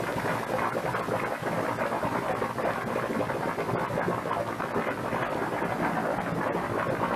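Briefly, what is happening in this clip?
Steady, unbroken rumbling, rushing noise: a television special-effects sound for a white cloud-like mass billowing through a city street.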